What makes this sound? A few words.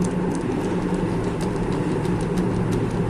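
clay tool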